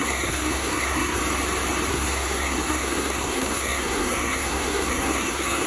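Wagner Control Pro 250M airless paint sprayer's pump running steadily with a constant low hum, flushing water through on the prime setting to clean it out.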